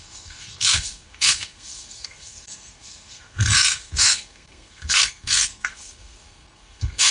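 Adhesive tape runner drawn across the back of a cardstock panel in eight short strokes, coming in pairs.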